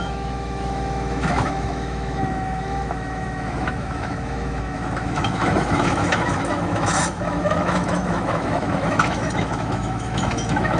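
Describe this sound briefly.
Kubota U30-5 mini excavator working.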